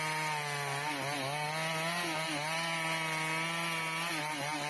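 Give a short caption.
Two-stroke chainsaw at full throttle ripping a log lengthwise, the engine pitch sagging and recovering several times as the chain bogs in the cut.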